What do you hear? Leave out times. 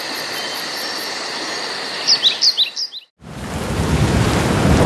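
Forest ambience.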